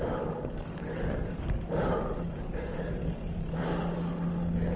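Mountain bike rolling along a dirt singletrack: tyre noise and wind rushing on a handlebar-level action camera, pulsing roughly once a second. A low steady hum runs through the last couple of seconds.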